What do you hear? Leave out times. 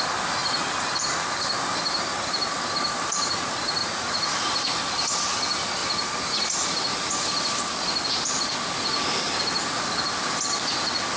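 Outdoor ambience.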